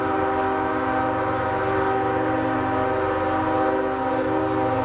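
Diesel freight locomotive's air horn sounding one long, steady multi-note chord that cuts off near the end, over the low rumble of the approaching train.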